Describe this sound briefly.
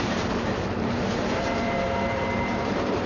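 Diesel locomotive engine running steadily at a station platform, a loud continuous low hum.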